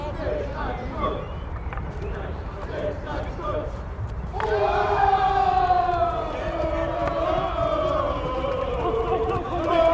Ravensberg, Kiel, Deutschland - Field hockey training
Field hockey training (parents team) for fun in the evening
Zoom F4 recorder, Zoom XYH-6 X/Y capsule, windscreen
Kiel, Germany